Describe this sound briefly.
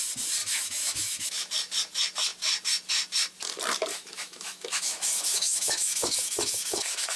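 Hand-sanding a bicycle frame tube with 220-grit sandpaper, in quick back-and-forth rubbing strokes.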